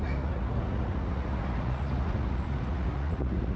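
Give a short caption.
Road and engine noise from driving in traffic behind heavy trucks: a steady low rumble.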